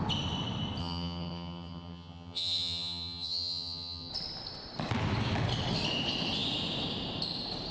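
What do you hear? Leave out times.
A basketball being dribbled and bounced on a hard indoor court, with sneakers squeaking in short bursts as the players cut and defend. The bounces echo in the enclosed walled court.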